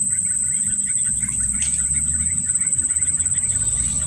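Insects droning steadily at one high pitch, with a faint rapid ticking above a low rumble.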